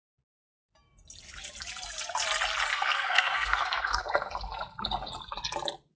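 A stream of water pouring into a stainless steel pot, filling it. It starts about a second in and cuts off shortly before the end.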